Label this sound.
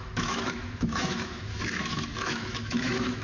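trowel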